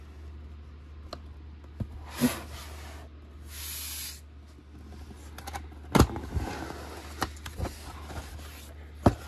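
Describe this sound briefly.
Cardboard box being handled and opened: soft sliding and rubbing swishes.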